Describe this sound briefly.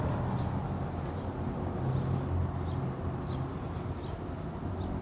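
Background ambience: a low steady rumble and hum, slowly fading.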